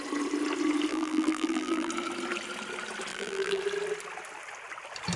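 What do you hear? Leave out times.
Liquid pouring steadily into a vessel, its pitch rising as the vessel fills.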